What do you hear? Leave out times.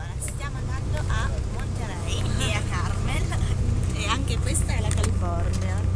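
Steady low rumble of a moving bus, heard from inside the cabin.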